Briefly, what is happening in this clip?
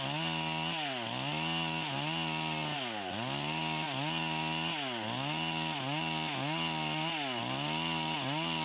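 Stihl MS 382 two-stroke chainsaw at full throttle ripping a plank lengthwise along the grain.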